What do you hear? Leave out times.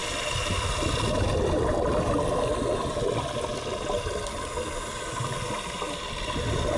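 Scuba divers' regulators venting exhaled air, heard underwater.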